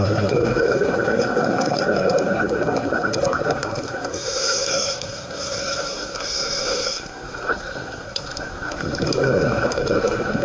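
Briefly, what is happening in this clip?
Scuba diver breathing through a regulator underwater.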